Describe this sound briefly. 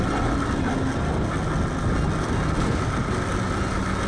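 Motorcycle engine running steadily at cruising speed, with a constant hum under road and wind noise.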